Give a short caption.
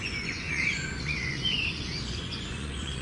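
Birds calling in the trees: scattered whistled, gliding notes.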